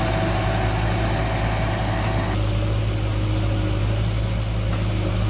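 Diesel engine of heavy road-construction machinery running steadily with a low drone; the sound changes slightly about two and a half seconds in.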